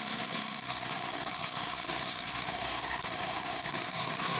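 Miniature brass single-cylinder live steam engine running fast and steady, a constant mechanical chatter from its rapid strokes, with one short click about three seconds in. It is running at an even, constant speed, not racing or vibrating.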